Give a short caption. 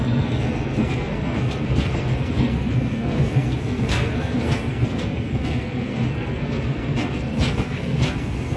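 A WAP-7 electric locomotive and its passenger coaches passing close by as the train arrives.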